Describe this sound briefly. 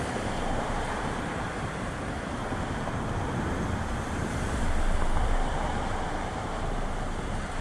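Wind buffeting the camera's microphone.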